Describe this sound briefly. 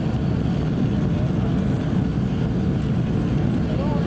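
Steady cabin noise of an Airbus A310-300 on final approach, heard from a window seat over the wing: a dense, even rumble of the jet engines and airflow with a faint steady hum. Faint passenger voices sit underneath.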